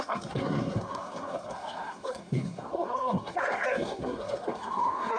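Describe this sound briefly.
Chickens clucking.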